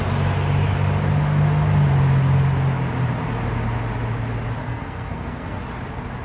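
A motor vehicle's engine running with a low, steady hum, loudest about two seconds in and then fading away, over background street traffic noise.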